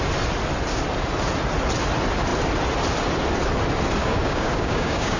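Ocean surf breaking and washing over shoreline rocks, a steady rushing noise with no let-up.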